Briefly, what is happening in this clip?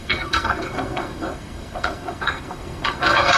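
Metal clinking and rattling from a sector antenna's mounting bracket and its bolts being handled and fitted together, in irregular bursts with short quiet gaps between.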